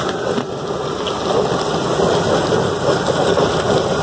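Poultry plucker running with the duck inside: a steady rain-like rushing and spattering noise at an even level.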